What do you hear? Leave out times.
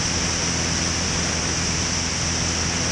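Van's RV-10 light aircraft in flight: a steady loud rush of airflow over a low, even drone from the piston engine and propeller, unchanging throughout.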